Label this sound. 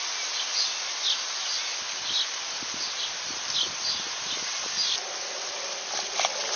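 footsteps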